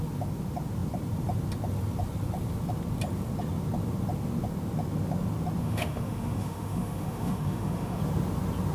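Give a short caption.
Steady low road and engine rumble inside a moving car's cabin.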